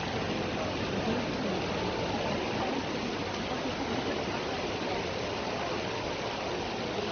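Steady rush of a large fountain's falling water, mixed with the murmur of a big crowd talking.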